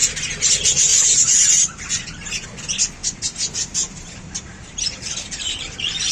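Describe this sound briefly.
A large flock of budgerigars chirping and chattering together.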